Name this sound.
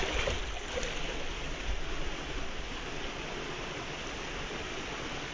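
stream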